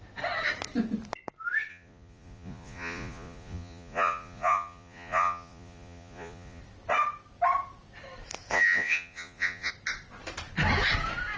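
Collie cross dog barking in a series of short, sharp barks about half a second to a second apart, mixed with higher yelps and whines. A run of clicks and a louder, noisier scuffle follow near the end.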